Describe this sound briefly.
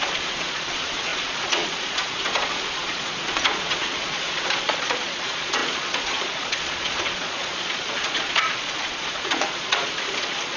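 Steady rain with many individual drops striking.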